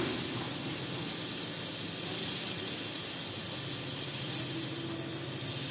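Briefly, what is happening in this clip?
CNC oxy-fuel cutting torch hissing steadily as its oxygen jet burns through thick steel plate, with a low hum underneath.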